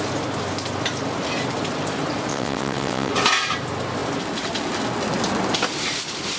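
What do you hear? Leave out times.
Hotteok frying in oil on a street-stall griddle, a steady sizzle.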